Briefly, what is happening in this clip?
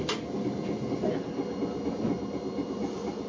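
Streetcar running on its rails, heard from inside the cab: a steady running and rumbling noise from wheels and motors.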